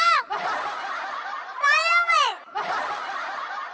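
A high-pitched voice laughing in a dubbed TikTok audio clip: a short vocal sound at the start and a longer one about two seconds in that rises and then falls in pitch, with a steady hiss of background noise between them.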